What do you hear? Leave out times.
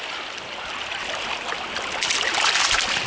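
Fast stream water running steadily.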